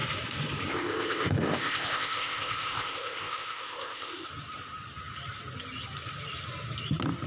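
Mango tree leaves and twigs rustling as unripe mangoes are picked by hand, with a louder rustle about one and a half seconds in and a sharp knock near the end, over a steady faint background hum.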